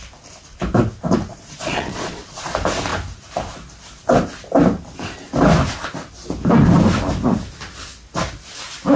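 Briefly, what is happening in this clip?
Scarpa 8,000-metre double mountaineering boots being pulled on and done up: fabric rustling, scraping and knocks as the liner, shell and built-in gaiter are tugged into place and the laces and fastenings pulled tight.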